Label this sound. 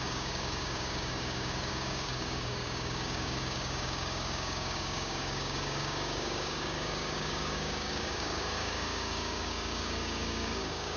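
truck engine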